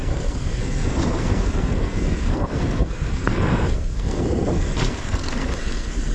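Wind rushing over the microphone of a camera on a mountain bike riding fast down a dirt trail. Under it, a steady rumble of tyres on dirt with a few knocks and rattles from the bike.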